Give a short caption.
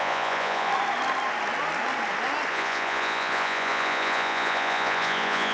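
Theatre audience applauding steadily, with scattered shouts and a whistle among the clapping.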